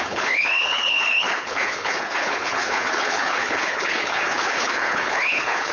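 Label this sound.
applause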